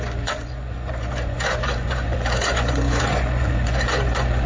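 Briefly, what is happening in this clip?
Mini excavator's engine running steadily under load as the bucket digs around an acacia tree stump, with many sharp cracks and knocks of roots snapping and the bucket working.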